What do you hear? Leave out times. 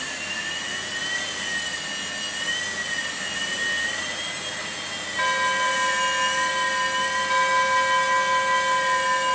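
Blade mSR micro RC helicopter's small electric motors whining in flight, the pitch wavering up and down continually.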